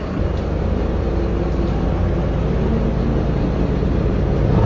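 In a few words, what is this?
car engine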